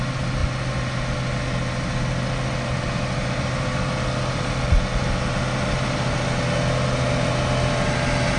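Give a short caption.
John Deere 8295R tractor's six-cylinder diesel running steadily under load, pulling a peanut inverter through dry, hard ground.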